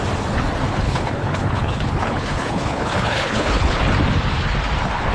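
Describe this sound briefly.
Strong wind buffeting an action camera's microphone over choppy water, with chop splashing and sloshing around a surfski's hull as it is paddled.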